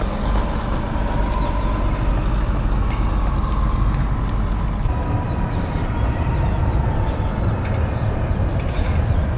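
Steady low rumble of road traffic passing below, with faint scattered ticks.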